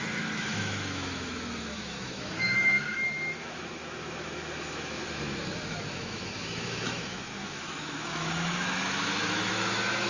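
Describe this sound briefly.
Motor vehicle engines running.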